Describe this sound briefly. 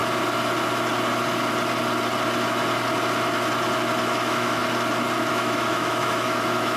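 Phase-O-Matic CNC phase converter running with a steady, unchanging hum, powering a Bridgeport EZ-Trak CNC vertical mill.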